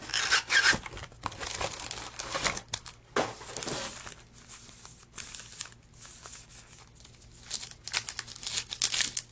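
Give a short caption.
Foil trading-card packs (2017 Donruss Elite Football) crinkled and torn open by hand: irregular rustling with several louder, sharp rips.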